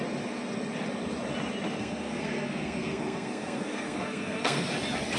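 Bambooless agarbatti making machine running: a steady mechanical hum and rattle from its conveyor and feed mechanism. A bright hissing noise comes in near the end.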